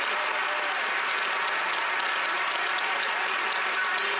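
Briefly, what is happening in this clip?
A large crowd of parliamentarians and gallery spectators giving a standing ovation, many hands clapping together in a dense, steady applause. It sets in suddenly and holds at an even level.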